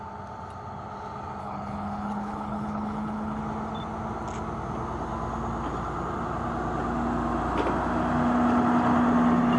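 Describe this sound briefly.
Class S14 diesel multiple unit pulling away and passing close by.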